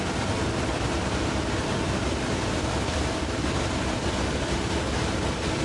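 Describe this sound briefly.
Engine, tyre and wind noise inside the cab of a Divco milk truck cruising on a highway: a loud, steady drone.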